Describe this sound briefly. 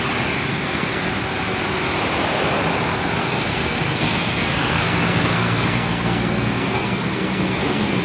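CAT 320D hydraulic excavator's diesel engine running steadily as the machine works.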